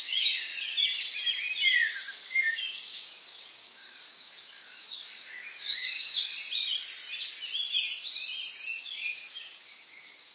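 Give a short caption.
Birds chirping and twittering in scattered bursts over a steady high-pitched hiss.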